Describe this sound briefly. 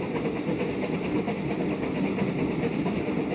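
Steam train climbing a bank, heard from an open carriage window: rebuilt Bulleid West Country class Pacific 34046 "Braunton" working up the gradient, with the coaches' wheels running over the rails.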